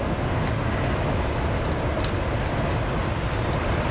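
Steady low rumble of wind and heavy surf, with one faint click about two seconds in.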